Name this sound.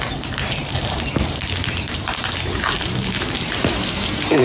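toddler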